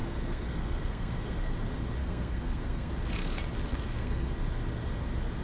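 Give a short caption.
Steady in-flight cockpit noise of a Boeing 787-9 on approach, an even rush of airflow and engine noise with a faint steady high tone.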